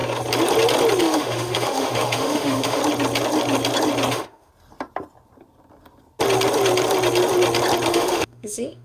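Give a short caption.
Brother LX3817 sewing machine stitching a hem with a twin needle.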